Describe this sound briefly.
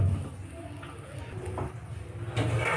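A few separate knocks and clatters of kitchen utensils against a tawa (flat griddle) while a paratha cooks.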